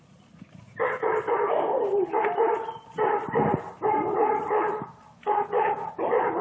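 Young dog barking repeatedly for a ball held just out of its reach, starting about half a second in: the eager calling of a dog that badly wants the ball.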